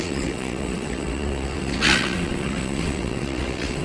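Steady low mechanical hum of distillery still-house machinery running, with a brief hiss about halfway through.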